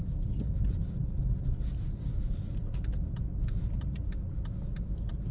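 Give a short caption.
Inside the cabin of a 2018 BMW 316d (F30) on the move: its four-cylinder turbodiesel and the road noise make a steady low rumble.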